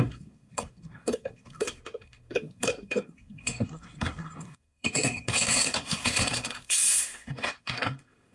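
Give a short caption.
A drink being made in a glass goblet: taps and clinks against the glass, ice cubes clattering in.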